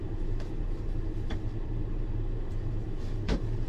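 Steady low background hum with a couple of faint light ticks, then one sharp knock about three and a half seconds in, from a signed jersey being handled close to the microphone.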